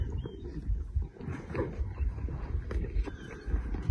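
Lions feeding on a warthog kill, heard faintly as scattered clicks and low growling over a low rumble, with a short bird chirp about half a second in.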